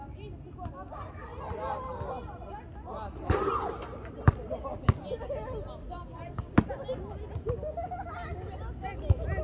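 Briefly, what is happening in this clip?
Basketballs bouncing on an outdoor court.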